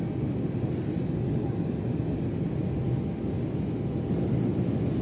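Steady, loud low rumble inside the cabin of an Embraer E-190 jet airliner under takeoff power: the twin turbofan engines and rushing airflow.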